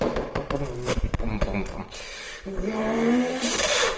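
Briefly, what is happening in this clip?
A man imitating a turbocharged Toyota Supra with his voice, blowing through the core of a paper towel roll onto a microphone. He voices rising and falling engine revs.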